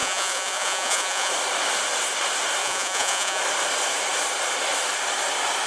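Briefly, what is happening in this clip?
Steam hissing steadily from a standing LSWR M7 class 0-4-4T steam tank locomotive.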